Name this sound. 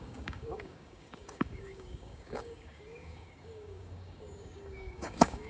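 tennis serve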